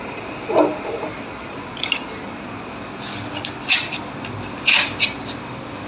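Foil-lined paper wrapper being unfolded from a block of butter: a few short, separate crinkles and rustles, with a duller knock about half a second in.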